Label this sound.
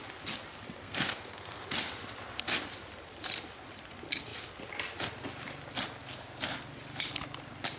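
machete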